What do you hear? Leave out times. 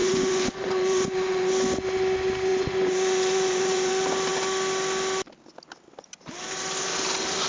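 Shop vacuum running steadily while its hose sucks decades of dust out of a bandsaw, with the nozzle knocking against the saw's metal now and then.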